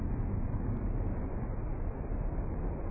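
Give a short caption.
Motorcycle riding at speed: heavy wind rush over the helmet-camera microphone, with the engine's low drone underneath.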